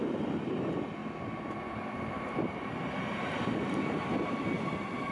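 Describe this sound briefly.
Double-deck regional train rolling past along the platform, its wheels and bogies rumbling steadily.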